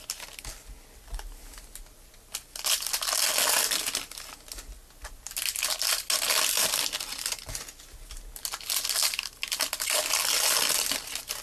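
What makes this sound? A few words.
foil wrapper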